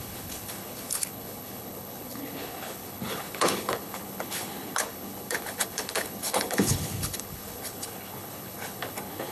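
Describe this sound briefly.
Plastic push-type trim clips being pressed into a plastic engine-bay trim cover by hand: irregular sharp clicks and snaps, with softer handling of the plastic between them.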